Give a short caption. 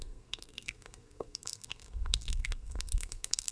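Close-up ASMR mouth sounds.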